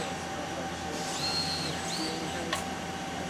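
Fanuc LR Mate 200iC robot arm's servo motors whining as the arm swings, high whines rising and falling a few times over the steady hum of the machine cell, with a sharp click about two and a half seconds in.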